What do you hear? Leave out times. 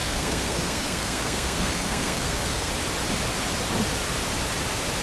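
Steady hiss of recording noise, strongest in the treble, with nothing clear over it.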